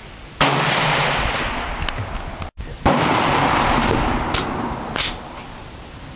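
Two gunshots from an AR-15 rifle fitted with a CMMG .22 conversion kit, about two and a half seconds apart. Each shot is a sharp crack followed by an echo that dies away over about two seconds, and a few fainter sharp clicks follow.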